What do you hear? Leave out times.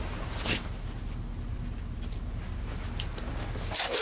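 Blue painter's tape being pulled off the roll in several short rips, with light handling clicks as it is pressed onto a wooden block.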